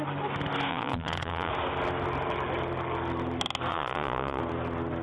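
Engine of a military vehicle running steadily with a low, even drone.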